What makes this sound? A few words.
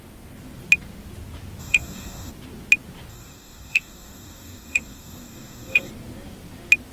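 metronome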